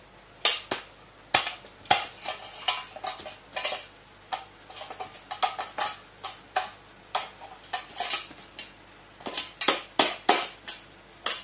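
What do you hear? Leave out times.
A crow's beak pecking and prying at a tin pencil case, making irregular sharp metallic taps and clicks in clusters.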